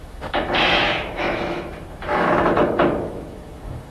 Soundscapes > Urban
Garbage Shelter Gate
Old recording, made probably with phone while taking out the garbage, in early 2015. Contains also throwing away paper and crushing plastic bottles sounds.
door, gate, squeak, squeaky